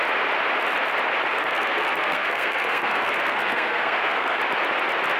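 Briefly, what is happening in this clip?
Steady, even hiss on the cockpit headset intercom of a 1938 Fairchild 24-K through the landing, cut off above and below like a radio channel, with no rise or fall.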